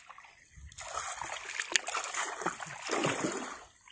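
A person wading through shallow floodwater among rice stubble, with irregular splashing as feet and hands move through the water.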